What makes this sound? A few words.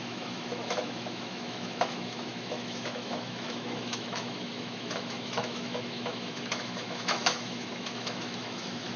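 dog claws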